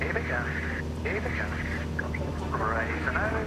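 Single-engine light aircraft's engine droning steadily in the cockpit, power back on after a practice stall, under a man's voice over the headset intercom.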